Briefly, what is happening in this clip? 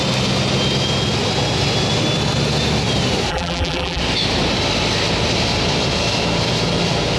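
Interior of a Volvo 7700 city bus on the move: the diesel engine and drivetrain run steadily, heard through the cabin, with a faint whine that rises in pitch several times as the bus gathers speed.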